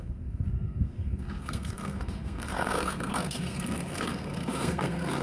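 Phone microphone rubbing and scuffing against fabric as it is handled, with irregular rustles and a few small clicks over a steady low hum.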